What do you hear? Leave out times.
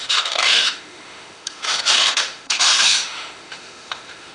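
Hands working a new filter mesh over a perforated stainless-steel filter basket and wiping around the basket with a cloth.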